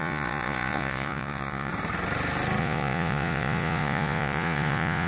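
7.5 hp Ted Williams (Sears) air-cooled two-stroke outboard motor running steadily on a small jon boat, getting louder about halfway through as it picks up revs.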